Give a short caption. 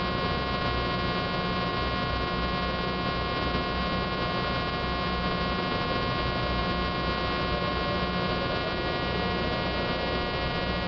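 Steady electrical mains hum with many even overtones, holding one unchanging level throughout.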